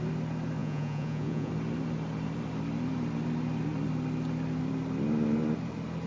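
Distant vehicle engine revving up and down as it drives through a flooded creek, straining under load. The pitch rises and falls several times and is loudest just before the revs drop off about five and a half seconds in.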